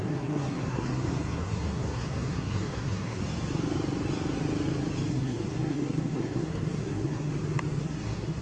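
Steady background hiss with a low, wavering hum under it, and one sharp click near the end.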